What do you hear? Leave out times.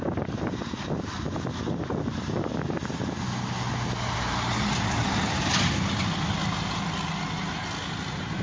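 A diesel dump truck, a cab-over tractor, passing close by with its engine running under load.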